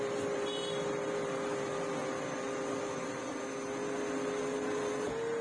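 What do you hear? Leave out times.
Hyundai Creta SX's electric sunroof motor running as the glass panel slides open.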